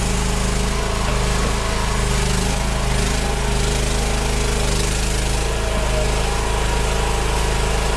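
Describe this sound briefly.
Engine of a Chinese EGN EG360 tracked mini skid steer running steadily while it works.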